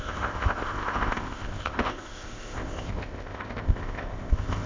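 Ibis Ripmo mountain bike descending fast over dirt and rock: tyres rolling and crunching, with scattered sharp rattles and knocks from the bike, under a steady wind rumble on the microphone.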